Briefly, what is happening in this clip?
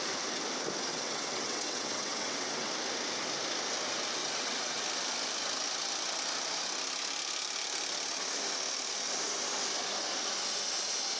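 A 2WD farm tractor's diesel engine running steadily as it works a front-loader grabber bucket, heard as an even, unbroken drone.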